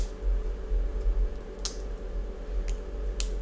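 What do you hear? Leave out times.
Thin laser-cut acrylic rings clicking as they are twisted in opposite directions to break them free of the small tabs joining them.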